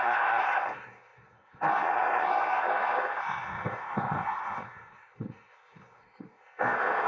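Railroad crossing wayside horn sounding in blasts: one of about a second, a longer one of about three seconds, then another starting near the end. It is a phantom activation, with no train at the crossing.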